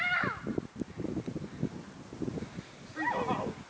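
Two short, high-pitched vocal cries from people play-wrestling: one near the start, falling in pitch, and another about three seconds in. Between them comes irregular scuffling on grass.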